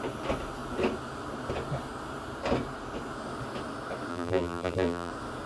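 Small embossing heat gun blowing hot air steadily, melting embossing powder on stamped paper. Several short sharp clicks cut through it, the loudest near the end.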